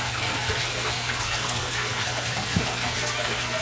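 Aquarium filters running on a large fish tank: a steady rush of moving water with a low, even hum.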